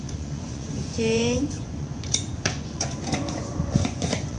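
Scattered light clinks and taps of kitchen dishes and utensils over a steady low hum, with a short rising voice sound about a second in.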